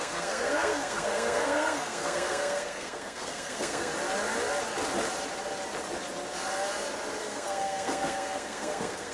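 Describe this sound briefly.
City bus engine and drivetrain running while the bus drives in traffic, heard from inside the cabin.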